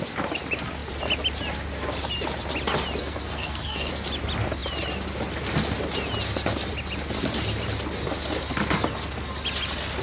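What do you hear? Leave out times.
Ducklings peeping: many short, high cheeps scattered throughout, with sharp taps of their bills pecking feed off the floor of a plastic tub. A low steady rumble runs underneath.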